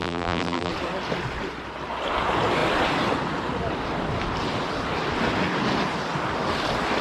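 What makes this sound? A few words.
ocean waves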